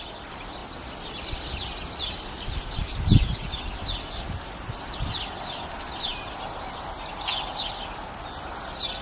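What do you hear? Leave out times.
House sparrows chirping: a steady chatter of many short, high chirps in quick succession.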